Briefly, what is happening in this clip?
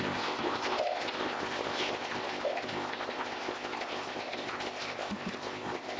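A pen of black pigs feeding at troughs on wet feed: a steady dense mix of grunting and wet chewing and slurping.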